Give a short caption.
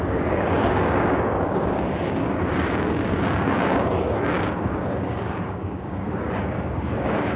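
A fixed-wing aircraft flying past.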